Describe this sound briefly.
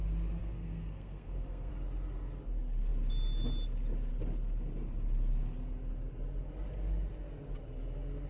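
Combine harvester with a corn header running, heard from inside its cab: a loud, steady low engine and machinery drone.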